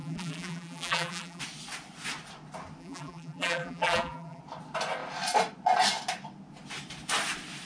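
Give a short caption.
Scattered knocks, clicks and clatter of tools and metal parts being handled at a workbench.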